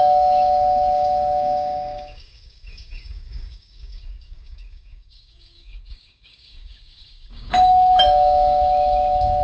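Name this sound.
doorbell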